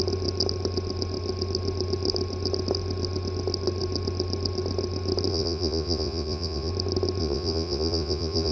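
A failing hard disk drive clicking fast and evenly over a steady hum, the symptom of physical damage inside its disk assembly.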